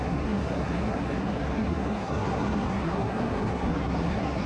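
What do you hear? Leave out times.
Container wagons of a long freight train rolling past on the station track: a steady noise of steel wheels running on the rails.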